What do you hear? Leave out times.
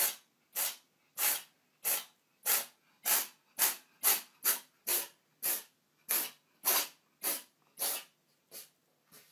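A cat sneezing over and over in a long fit.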